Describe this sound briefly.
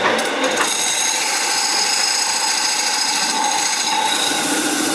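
A hand-held chisel cutting into a wooden disc spinning on a belt-driven lathe: a steady scraping of the tool on the wood, with the lathe's drive running under it.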